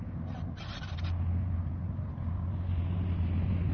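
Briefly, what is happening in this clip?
A low, steady motor-vehicle engine drone that grows steadily louder.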